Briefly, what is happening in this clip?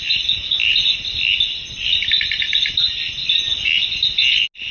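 A faint, steady, high insect buzz.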